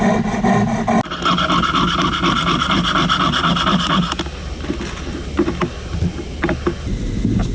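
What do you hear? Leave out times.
Jeweller's piercing saw cutting a cast metal bangle braced on a wooden bench pin.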